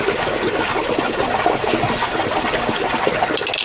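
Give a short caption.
Steady trickle of running water.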